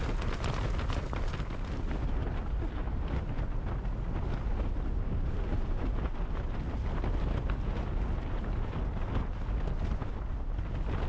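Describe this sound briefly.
Strong wind gusts battering a small backpacking tent, heard from inside: a loud, continuous rush with the fabric flapping and slapping under the gusts.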